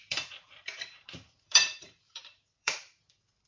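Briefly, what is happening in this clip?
Eggs being cracked open one after another over a plastic NutriBullet blender cup: scattered sharp taps and crackles of breaking shell, with short pauses between.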